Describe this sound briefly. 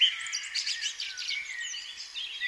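Birds chirping and twittering.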